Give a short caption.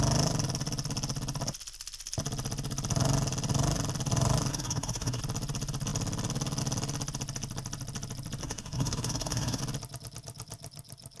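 A 3D-printed single-cylinder solenoid engine running, its solenoid plunger and crank clicking in a fast, even rhythm.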